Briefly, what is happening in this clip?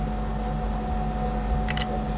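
A few scattered clicks of a computer mouse and keyboard, mostly in pairs with one quick run of four, over a steady low electrical hum.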